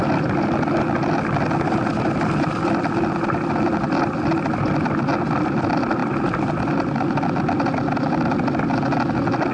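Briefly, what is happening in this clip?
Steady rumble of a mountain bike riding over a sandy dirt trail, with tyre noise and wind buffeting a bike-mounted action camera's microphone.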